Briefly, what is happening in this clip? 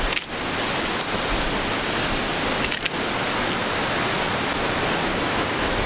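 Continuous rustling and crackling of dry bracken fronds and twigs brushing against the camera and its on-camera microphone as people push through thick undergrowth.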